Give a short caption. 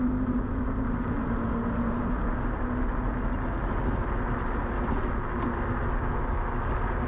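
A 48 V, 2500 W electric kick scooter being ridden at speed: steady rushing noise of wind and tyres on asphalt, with a faint motor whine that climbs slowly in pitch as the scooter gathers speed.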